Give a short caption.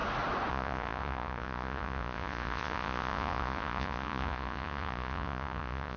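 Road traffic on a wide multi-lane street.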